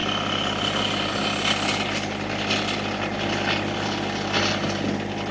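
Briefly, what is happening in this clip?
Massey Ferguson sub-compact tractor's diesel engine running steadily while its backhoe digs, with irregular clanks and scraping of the bucket in dirt and stones, and now and then a brief whine.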